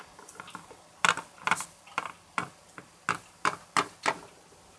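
Hard plastic Littlest Pet Shop figure being tapped along a glossy tabletop as it is walked by hand: a run of light, uneven clicks, about three a second.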